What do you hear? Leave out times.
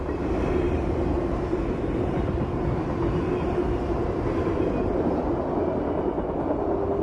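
Freight train of enclosed autorack cars rolling steadily past close by: a continuous rumble and clatter of steel wheels on the rails.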